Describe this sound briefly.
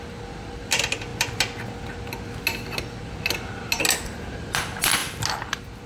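Ratchet wrench clicking as it works a bolt on a Honda PCX scooter's engine casing.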